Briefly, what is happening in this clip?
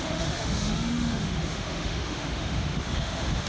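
Steady city traffic noise: a continuous low rumble of road vehicles.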